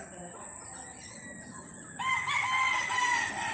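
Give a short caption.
Gamecock roosters crowing.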